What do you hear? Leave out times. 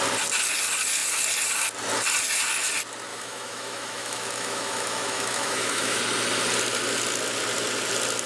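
Belt grinder running, with a steady motor hum under the rasping of a steel knife blade pressed against the abrasive belt as its profile and tang are ground.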